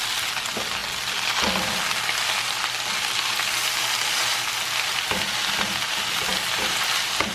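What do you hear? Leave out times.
Shrimp frying in butter in a nonstick skillet, sizzling, with a silicone spatula scraping and clicking against the pan as they are stirred.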